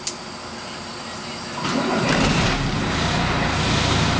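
City bus diesel engine heard from inside the cabin of a Scania MaxCi low-floor bus. It is fairly quiet at first, with a couple of faint clicks. About one and a half seconds in, a deep rumble swells up and then runs loud and steady.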